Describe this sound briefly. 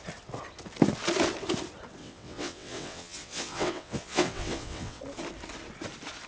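Running footsteps crunching over dry leaves, sticks and brush on a forest floor.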